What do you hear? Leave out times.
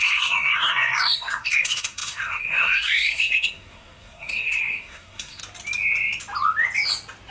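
White-rumped shama singing: a long, varied run of whistled and harsh chattering phrases.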